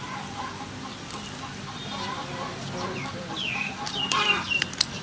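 Chickens clucking, with one louder, drawn-out call a little after three and a half seconds in. A few sharp clicks near the end come from the shell of a cooked mantis shrimp cracking as it is peeled by hand.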